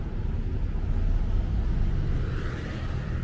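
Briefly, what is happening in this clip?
Road traffic on a busy city street passing close by: cars and motorbikes running as a steady rumble.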